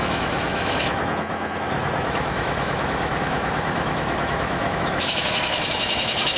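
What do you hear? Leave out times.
Portable circular sawmill blade cutting through a log.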